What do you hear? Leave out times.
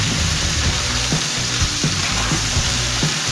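Cauliflower florets and potato cubes frying in oil in an aluminium kadhai, sizzling steadily while a metal spoon stirs them, with scattered clicks of the spoon against the pan.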